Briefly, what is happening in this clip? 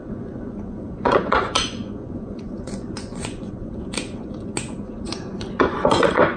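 Crab leg shells cracking and snapping as they are broken open by hand: a few sharp cracks in short clusters.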